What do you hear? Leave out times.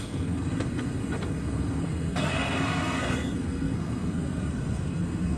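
A large Poreba gap-bed engine lathe humming steadily while its saddle is run on rapid traverse in short bursts.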